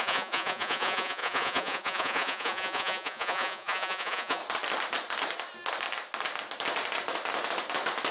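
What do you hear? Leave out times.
A long string of firecrackers going off in rapid, unbroken crackling pops.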